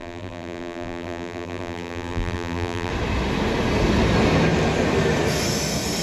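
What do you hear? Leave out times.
Class 69 diesel locomotive with its EMD V12 engine, running light with no wagons behind it, approaching and passing.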